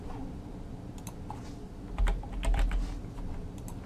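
Computer keyboard keys tapped irregularly, about a dozen separate keystrokes spread over a few seconds, over a steady low hum.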